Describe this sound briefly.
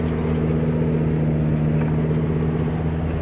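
A Ford camper van driving at a steady speed, heard from inside the cab: a steady engine drone with road noise.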